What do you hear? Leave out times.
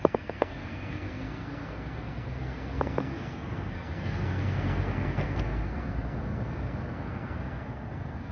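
Outdoor city street background of road traffic.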